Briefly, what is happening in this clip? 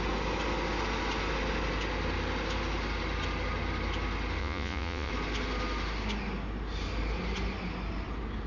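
Diesel engines of heavy earth-moving machinery running under work, their pitch wavering a little as the load changes.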